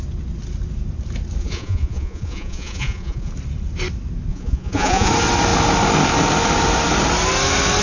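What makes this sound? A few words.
electric chainsaw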